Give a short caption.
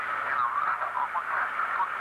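Muffled, distorted voice over a telephone line, squeezed into a thin, tinny band with steady hiss behind it and the words not made out.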